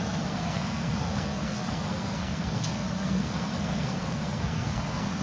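Small waves washing in over shallow water at the shoreline, a steady low rumble.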